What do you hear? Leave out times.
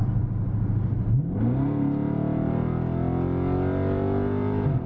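Dodge Charger Scat Pack's 392 HEMI V8 (6.4-litre) pulling hard at highway speed, heard from inside the cabin. The engine note climbs and drops back at several gear changes.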